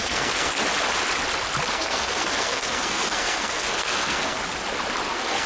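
Steady wash of small bay waves against a rocky shoreline, with a louder rush of noise about a second in.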